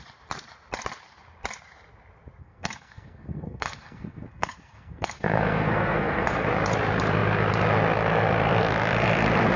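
Rifle shots fired singly and in quick pairs at irregular intervals; then, about five seconds in, miniguns and heavy machine guns open up together in unbroken suppression fire that suddenly fills the sound, with a few single rifle shots still cracking over it.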